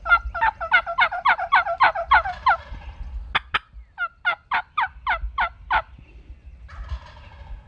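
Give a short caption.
Wild turkeys calling.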